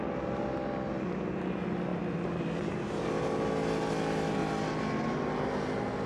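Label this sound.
motorcycle engine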